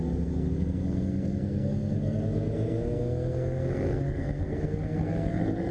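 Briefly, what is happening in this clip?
Motorcycle engine under hard acceleration.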